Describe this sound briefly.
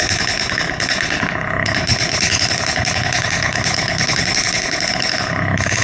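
Homemade flame-heated resonant free-piston engine running.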